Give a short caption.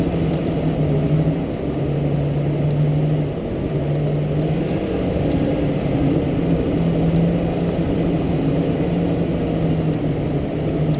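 Jeep TJ engine running steadily at low revs as the Jeep drives slowly along a dirt trail, the note wavering only slightly.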